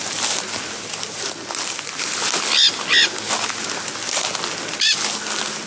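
Parrots calling from a bush, giving a few harsh squawks: two close together about three seconds in and a louder one near the end. A few sharp clicks are heard between the calls.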